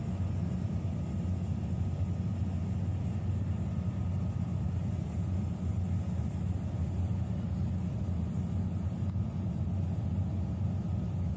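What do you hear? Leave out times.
Cessna 208B Grand Caravan's Pratt & Whitney PT6A turboprop engine and propeller running steadily at low power while taxiing, heard inside the cabin as a loud, even drone.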